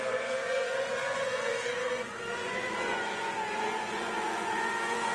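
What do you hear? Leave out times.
A pack of 600cc open-wing micro sprint cars racing on a dirt oval, their high-revving motorcycle-based engines running together as one continuous sound.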